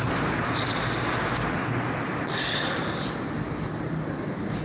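A cricket chirping in a steady, high, unbroken trill over faint background hiss, with a faint short sound about two and a half seconds in.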